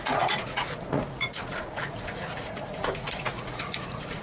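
A spoon clinking and scraping against a ceramic bowl as slices of green mango are dipped into it: scattered light clicks, the sharpest a little under a second in.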